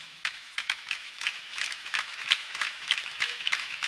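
A run of faint, irregular taps or knocks, several a second, over a quiet hiss.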